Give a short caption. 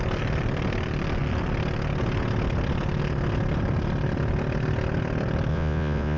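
Go-kart engine running continuously at speed through a lap, heard from onboard the kart. Its note stays steady, rising and falling gently in pitch.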